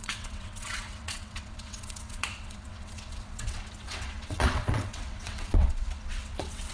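Wooden spatula scraping and pushing a pat of butter through olive oil in an Instant Pot's nonstick inner pot as it heats, with a faint sizzle starting. Two dull knocks come near the end, the louder about five and a half seconds in.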